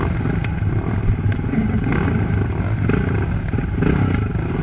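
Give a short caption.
Off-road engines of a quad and dirt bikes running at trail speed over rough dirt, with clatter from the bumpy ground.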